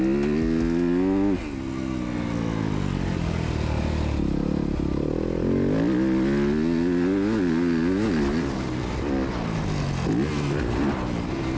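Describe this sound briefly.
Yamaha YZ250F four-stroke single-cylinder motocross engine being ridden hard, its pitch repeatedly climbing under throttle and falling back as the rider shifts and backs off for turns.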